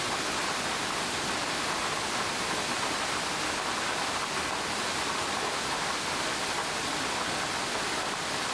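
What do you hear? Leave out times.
Many short high bird chirps scattered over a steady rushing noise.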